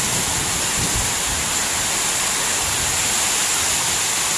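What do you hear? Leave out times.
Heavy rain pouring steadily.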